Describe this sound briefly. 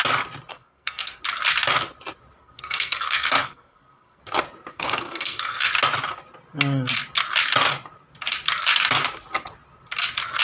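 New five-peso coins are fed one at a time into a universal multi-coin acceptor as calibration samples.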